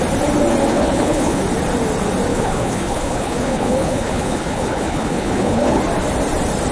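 Blizzard wind blowing steadily, a constant rush with a faint howl that wavers up and down in pitch.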